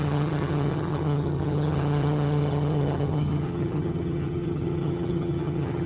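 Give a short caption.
Small motorcycle engine running steadily under way. Its pitch climbs slowly as the bike gathers speed.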